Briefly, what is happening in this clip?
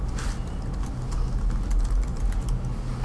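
Typing on a computer keyboard: irregular key clicks as a username and password are entered, over a low steady hum.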